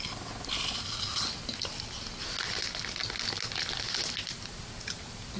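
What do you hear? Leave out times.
Crinkling plastic snack packaging handled close to the microphone.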